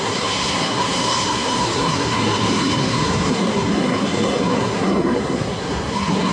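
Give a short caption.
B-52 bomber's jet engines running on the ground: a steady whine with a high tone over rumbling noise.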